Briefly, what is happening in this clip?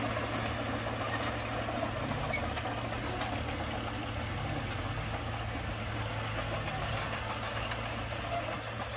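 LiuGong bulldozer's diesel engine running steadily under load, a low constant note with occasional short knocks.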